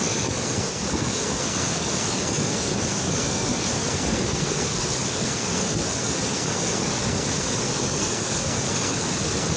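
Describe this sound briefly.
Steady, loud rushing of glacial meltwater, an even noise of water with no break or change.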